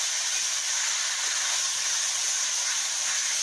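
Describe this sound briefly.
Grated coconut and jaggery sizzling in an iron karahi, with a spatula scraping through the mixture in quick strokes.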